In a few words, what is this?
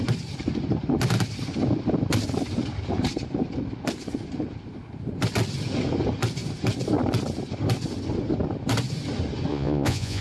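fireworks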